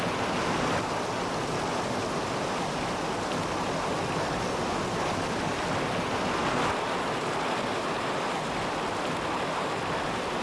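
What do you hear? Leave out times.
Floodwater rushing, mixed with wind, as a steady even noise with no speech.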